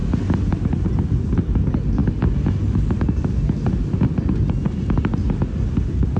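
Fireworks display going off: a dense string of sharp bangs and crackles, several a second, over a low rumble.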